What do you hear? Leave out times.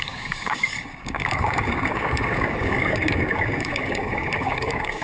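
Scuba regulator exhaust.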